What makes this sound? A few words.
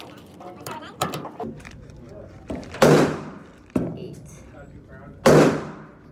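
gunshot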